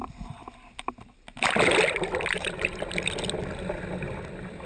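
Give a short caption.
Water noise at a GoPro dive housing on a pole.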